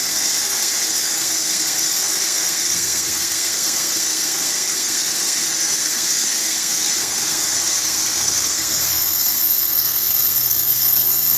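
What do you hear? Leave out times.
Vertical machining centre cutting a borewell drill bit part: the spindle runs steadily under a flood of coolant that hisses and splashes.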